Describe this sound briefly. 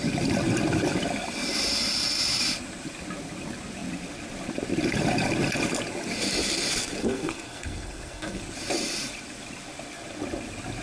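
Scuba diver breathing through a regulator underwater.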